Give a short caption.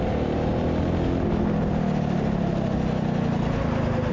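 Go-kart's 196 cc single-cylinder engine, fitted with an oversized 26 mm carburettor, running hard at high revs while the kart drives at speed.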